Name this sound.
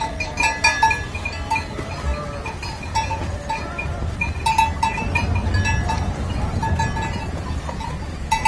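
sheep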